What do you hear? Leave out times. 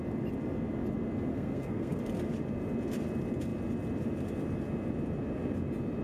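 Steady jet engine and airflow rumble heard inside the cabin of an Airbus A320 climbing out after takeoff, with a low hum and a few faint steady whines over it.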